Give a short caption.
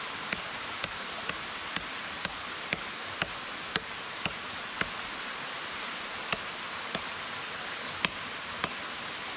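Steady rush of stream water under sharp, irregular taps of a large knife blade striking a wooden stump as wood is shaved into tinder.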